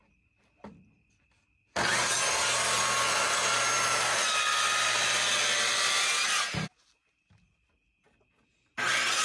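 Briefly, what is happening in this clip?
Circular saw cutting through wooden boards in three runs.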